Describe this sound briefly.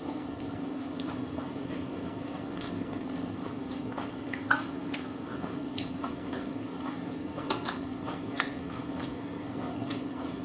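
Someone eating a rice meal by hand from a stainless-steel plate: wet chewing, lip smacks and finger-licking clicks, with fingers scraping and tapping the steel plate.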